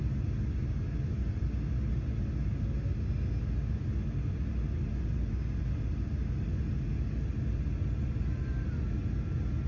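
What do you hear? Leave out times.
Boeing 737-800's CFM56 engines and airflow heard inside the cabin during final approach: a loud, steady rumble with a steady low hum.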